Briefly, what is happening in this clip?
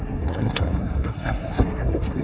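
Wind buffeting the microphone on an open boat, a steady low rumble with water and hull noise beneath it. Short faint high beeps sound now and then.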